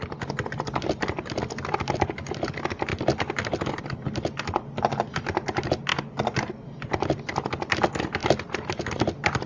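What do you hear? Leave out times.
Fast, continuous typing on a stock (unmodified) Niz Plum Micro84 keyboard with electro-capacitive switches: a dense run of key presses with no real pauses.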